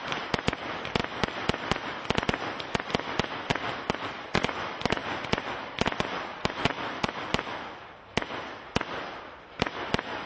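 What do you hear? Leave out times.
Hallmark Witches Tongue 110-shot firework barrage cake firing.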